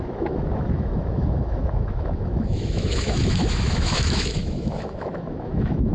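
Wind buffeting the microphone over the wash of sea waves; about three seconds in, a wave's hiss swells for a second or two, then dies back.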